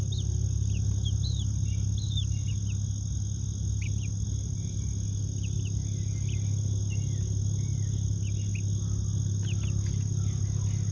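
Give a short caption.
Young chickens peeping softly in many short, scattered notes, over a steady high-pitched whine and a steady low rumble.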